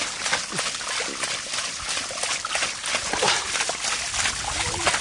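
Water splashing and trickling in quick, irregular little splashes, as when shallow water is stirred by wading or by working hands and fish.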